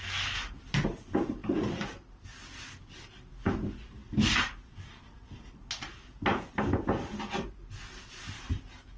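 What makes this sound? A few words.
rolling pin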